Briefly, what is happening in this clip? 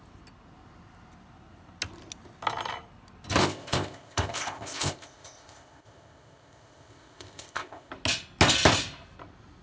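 Thin sheet-metal strips and a steel tin can clinking and clanking as the strips are worked and fitted crosswise into slots in the can's rim, with light hammer taps.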